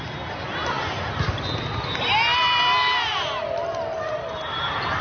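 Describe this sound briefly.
A volleyball rally on an indoor court: the ball is struck with a few sharp smacks while players and spectators shout and call out.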